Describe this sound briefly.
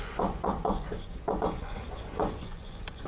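Marker pen writing on a whiteboard: a faint, irregular run of short strokes and taps as the tip moves across the board.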